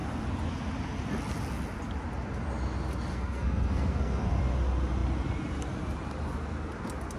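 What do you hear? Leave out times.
Electric dirt bike being ridden off-road: wind rushing over the microphone with tyre and running-gear noise.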